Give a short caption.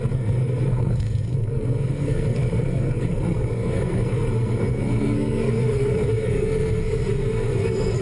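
2000 Porsche Boxster S's 3.2-litre flat-six engine heard from inside the cabin under hard driving on track, its pitch climbing again and again as it pulls through the revs.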